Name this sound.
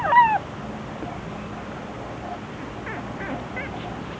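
puppy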